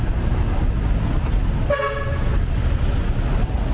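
A vehicle horn gives one short toot about two seconds in, over a steady low rumble of street traffic.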